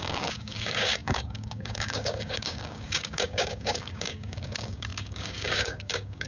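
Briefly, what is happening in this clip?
Fingerboard wheels rolling and scraping over a rough brick and concrete ledge, broken by many sharp, irregular clacks of the deck popping, hitting and landing on the surface.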